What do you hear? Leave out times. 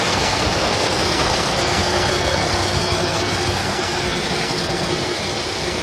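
A USMC six-wheel cargo truck's diesel engine idling and creeping forward, with Humvee engines behind it: a steady engine drone with a constant low hum.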